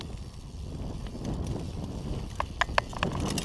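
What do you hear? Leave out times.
Mountain bike rolling fast down a dry, rocky dirt trail: a steady low rumble of tyres and wind on the microphone.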